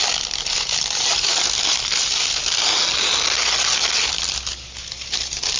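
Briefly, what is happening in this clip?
Thin, translucent paper scraps printed with paint off a gel plate, handled and rumpled by hand: crinkling and rustling almost continuously.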